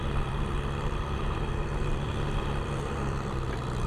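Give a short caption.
Compact farm tractor's engine running steadily as it drives through a muddy field.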